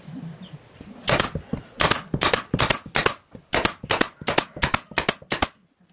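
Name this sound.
nail gun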